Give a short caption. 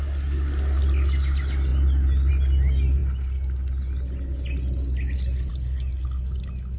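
A metal ladle clicks and scrapes against a clay pot as pieces of eel curry are spooned in and stirred, with small birds chirping.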